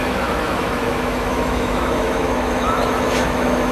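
InterCity 225 Mark 4 passenger coaches rolling past along the platform: a steady rumble of wheels on rail with a low, even hum.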